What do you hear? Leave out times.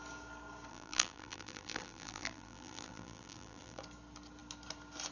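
Hard plastic toy parts clicking and tapping as they are handled and snapped together: grey Micro Machines playset track pieces and connectors being fitted to each other.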